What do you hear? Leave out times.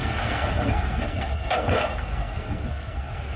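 Diesel engine of heavy earthmoving equipment running.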